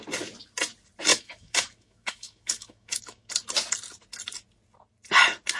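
Close-up eating sounds of a whole chicken being eaten by hand: irregular wet crackles and clicks of chewing and of the meat being torn apart, with a denser run of crackling about five seconds in.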